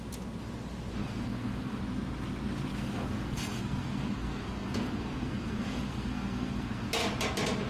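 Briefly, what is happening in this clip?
Kitchen noise.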